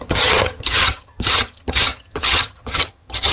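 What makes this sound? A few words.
mandoline slicer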